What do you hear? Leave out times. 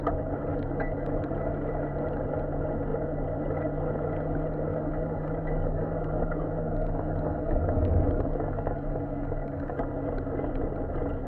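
Steady road and traffic drone heard from a camera on a bicycle riding along a wet street beside a queue of cars and trucks.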